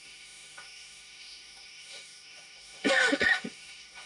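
A person coughs a few times in quick succession near the end, after about three seconds of near quiet.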